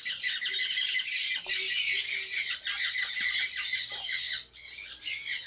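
Many small birds chattering and squawking together: a dense, high-pitched din of short overlapping calls without a break.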